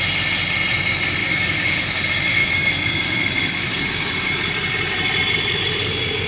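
Ford 7.3 L Power Stroke V8 turbo-diesel of a 2002 F-350 Super Duty idling steadily.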